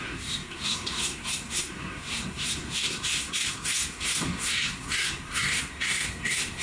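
Gillette Adjustable double-edge safety razor with a Gillette Nacet blade, set to 7, scraping through lathered stubble in short repeated strokes, about three a second.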